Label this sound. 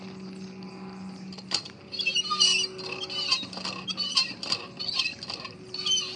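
footsteps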